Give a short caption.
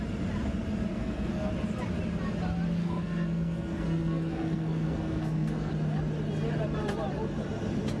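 Cabin noise of a Boeing 737-800 taxiing.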